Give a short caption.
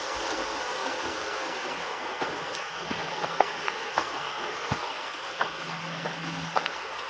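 Light rain falling in the forest.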